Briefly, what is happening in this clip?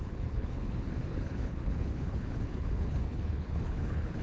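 Motorcycle on the move.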